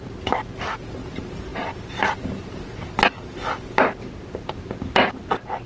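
Chef's knife cutting red potatoes into chunks on a wooden cutting board: irregular sharp knocks as the blade strikes the board, with softer slicing and scraping between cuts.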